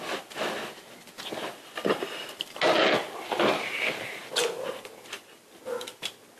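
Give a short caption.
Hands handling paper and an upturned bowl on a tabletop while a pencil scratches around the bowl's rim to trace a circle, in irregular bursts of scraping and rustling with scattered sharp knocks and clicks.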